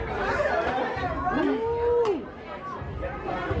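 Several people talking at once in close, lively chatter, with one voice drawing out a long held sound about halfway through.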